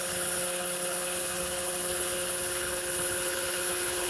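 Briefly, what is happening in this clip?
Roban EC145 800-size scale RC helicopter running with its main and tail rotors spinning as it lifts off the grass into a low hover.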